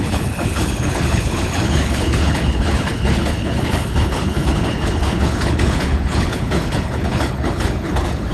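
NYC Subway R160 train rolling past on elevated track: steady wheel-and-rail rumble, with a faint steady high whine in the first half and clicking over the track joints growing in the second half.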